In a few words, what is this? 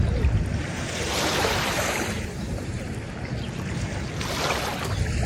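lake waves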